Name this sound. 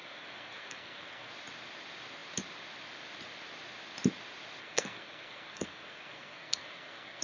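trading cards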